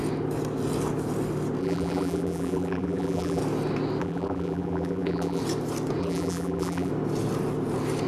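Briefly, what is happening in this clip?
An icing spatula pressing and smearing soft buttercream onto the sides of a layer cake for a crumb coat: a run of irregular soft rubbing and rasping strokes. A steady low hum runs underneath.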